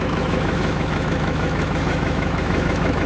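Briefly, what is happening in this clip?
Tractor diesel engine idling steadily, just started for a test run after its water pump was refitted with a new cork gasket, to check whether coolant still leaks.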